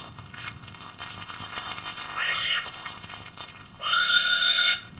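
Plastic bags of miniatures crinkling as they are handled, with a young child calling out twice in a high voice, the second call longer and held for about a second and the loudest sound.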